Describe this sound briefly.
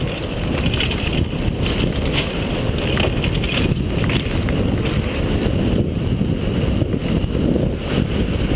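Wind buffeting a helmet-mounted GoPro's microphone as a Foes DHS downhill mountain bike rolls fast down the trail, with tyre noise and scattered rattles and clicks from the bike.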